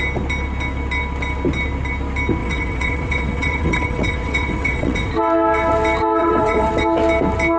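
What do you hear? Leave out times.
Slow train of vintage electric locomotives rolling over the rails, with scattered short squeals and creaks from the wheels, over a steady rapid high ringing.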